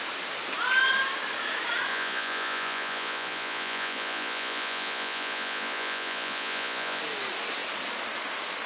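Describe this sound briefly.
Rainforest ambience.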